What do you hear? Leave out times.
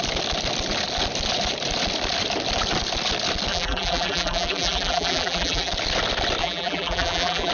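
Torrential rain pouring down, a loud, steady, dense hiss that does not let up.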